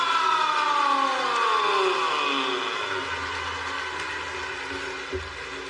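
A long siren-like tone with several parallel pitches, falling steadily over about three seconds, over a steady wash of noise.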